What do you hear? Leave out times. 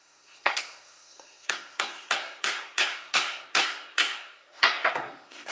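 Hammer tapping on the steel parts of a tractor power director clutch during reassembly. One sharp, ringing metal strike comes first.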